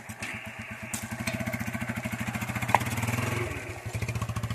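Motorcycle engine idling with an even thumping beat of about ten pulses a second, getting a little louder about a second in, with a short click near the middle.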